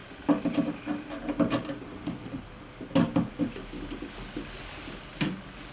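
Irregular knocks and clicks from handling the Aoyue INT852A+ hot air rework station's metal case and rear power cable as it is made ready to switch on. The sharpest click comes about three seconds in, with a few lighter knocks near the end.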